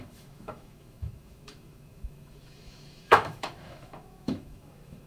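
Scattered light clicks and knocks of a person handling things at a desk, one sharp knock a little over halfway through being the loudest.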